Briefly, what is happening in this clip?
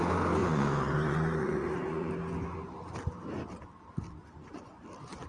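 A car passing by on the street.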